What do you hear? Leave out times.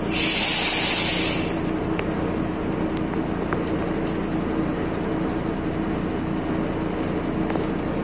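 Bulk feed truck's feed-transfer machinery running with a steady hum.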